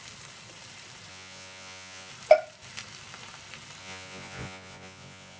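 Tomatoes with softened onion and garlic sizzling steadily in a frying pan on the hob, with a single sharp knock about two seconds in.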